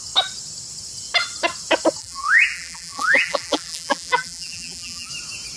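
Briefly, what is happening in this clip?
Free-range rooster and hens calling.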